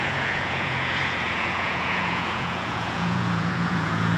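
Steady road-traffic noise of cars going by, with a low engine hum whose pitch shifts about three seconds in.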